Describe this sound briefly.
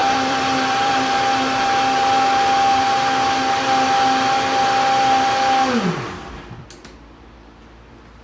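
Countertop blender blending a sauce.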